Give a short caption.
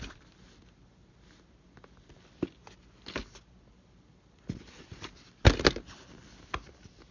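Handling noise from a plastic VHS clamshell case being held and turned over: scattered clicks and light knocks.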